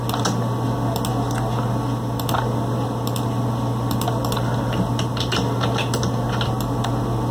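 Computer mouse and keyboard clicks: a dozen or so light, irregular clicks, with a steady low hum underneath.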